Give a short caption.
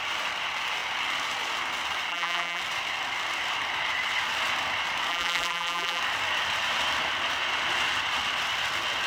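Standard Fireworks Peacock fountain firework burning: a steady hiss of spraying sparks with a fine, dense crackle.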